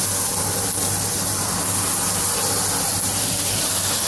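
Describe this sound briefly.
Butter sizzling and foaming as it melts in a hot nonstick frying pan, pushed around with a wooden spatula.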